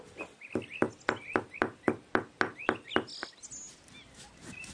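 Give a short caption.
Cumin and coriander seeds pounded with a pestle in a mortar.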